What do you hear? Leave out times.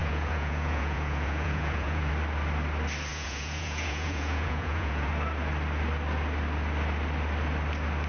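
Indian Railways electric locomotive pulling in and drawing up alongside the platform, a steady low hum under the rumble of the train.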